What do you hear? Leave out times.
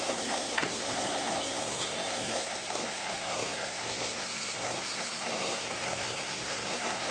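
Flowing stream water running steadily, its sound changing abruptly at several cuts between shots.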